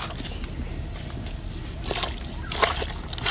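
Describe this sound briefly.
Hands squeezing and mixing raw chicken pieces with wet curry spice paste in a clay pot.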